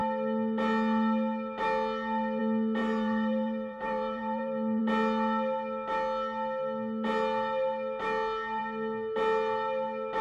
Lessines, Belgique - Lessines bells
Manual ringing of the three bells of the Lessines church.
Lessines, Belgium, June 2014